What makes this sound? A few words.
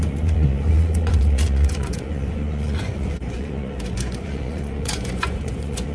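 hum and foil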